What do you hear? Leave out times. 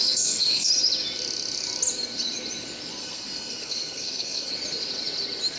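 Songbirds singing.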